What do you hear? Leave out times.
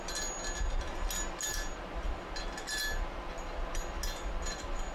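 Small steel valve-train parts clinking and ticking as valve springs and retainers are fitted onto the valve stems of a Honda lawnmower engine's cylinder head by hand.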